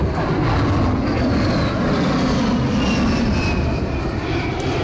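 Aircraft flying past, its engine noise loud and steady, with a high whine that falls in pitch as it goes by.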